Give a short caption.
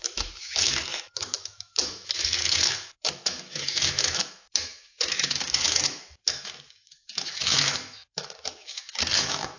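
Magnetic balls clicking and rattling against each other as they are pressed, shifted and snapped into place, in dense runs of sharp clicks.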